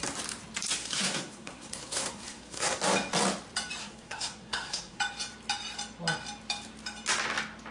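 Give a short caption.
Clear packing tape being pulled and torn off a cardboard shipping box, with rips, crinkling tape and knocks of the box being handled, coming in irregular bursts.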